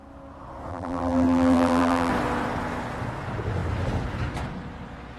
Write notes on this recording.
Train tracks crisscross the landscape around the mine. Here a new road (not on the satellite images, which are 3 years out of date) allow vehicles to pass over them without slowing too much.